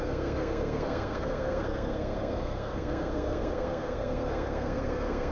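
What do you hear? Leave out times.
Suzuki DR650's single-cylinder engine running under way on a dirt trail, the revs rising and falling as the throttle opens and closes.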